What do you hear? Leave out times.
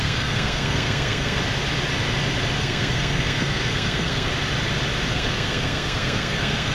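Helicopter in flight heard from inside the cabin: a steady low drone of rotor and engine with a thin high whine above it.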